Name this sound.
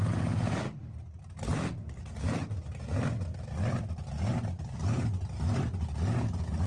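car engine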